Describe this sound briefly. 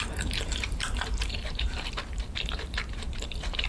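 A person chewing and eating close to the microphone: steady mouth clicks and crunches.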